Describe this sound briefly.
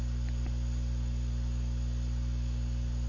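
Steady low electrical hum with several evenly spaced tones, over faint hiss.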